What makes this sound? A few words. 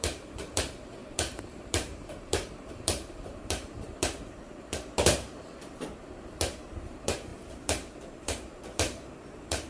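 floor impacts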